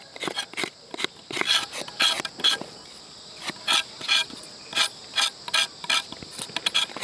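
Machete blade scraping the peel off a freshly dug cassava root in quick, uneven strokes, two or three a second.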